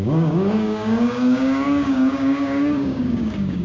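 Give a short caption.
Stunt motorcycle engine revving up and dropping back over and over as it is ridden hard, with three high falling screeches of tyre squeal spread through the run.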